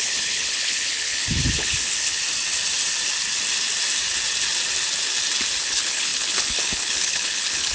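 A block of butter sizzling as it melts in a hot stainless steel pot: a steady hiss, with one short low thump about one and a half seconds in.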